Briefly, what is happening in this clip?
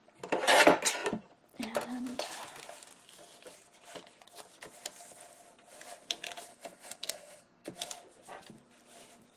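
Sheet of coffee-dyed paper being handled and cut on a paper trimmer.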